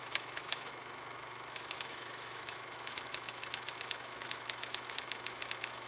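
Typewriter key clicks in quick, irregular runs, over a faint steady hum and hiss.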